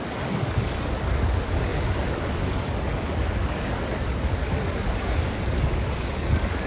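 Wind buffeting the microphone in a steady low rumble that picks up about half a second in, over the wash of sea waves on the shore.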